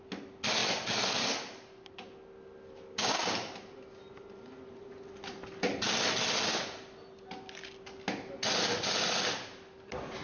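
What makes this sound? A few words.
impact wrench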